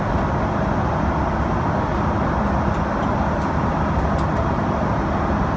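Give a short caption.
Airbus A330-300 cabin noise in flight: a steady, even roar of engines and airflow.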